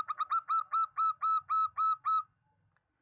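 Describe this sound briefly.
Female zebra dove (perkutut) calling to a male with a staccato cooing call.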